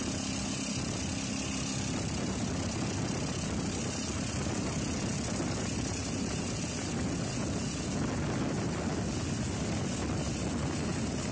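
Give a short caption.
Motorcycle engine of a tricycle running steadily while on the move, heard loud from inside the open sidecar together with a constant rushing noise.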